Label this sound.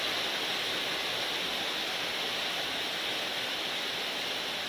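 noise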